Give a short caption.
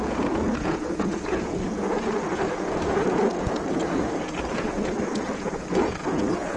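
Slow shuffling and scraping over packed snow, a steady rough noise.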